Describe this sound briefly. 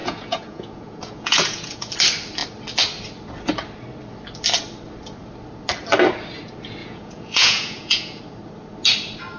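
Snow crab leg shells snapped and cracked apart by hand.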